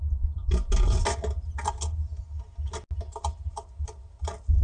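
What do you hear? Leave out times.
Small songbird at a wooden nest box: irregular taps, scratches and knocks on the wood.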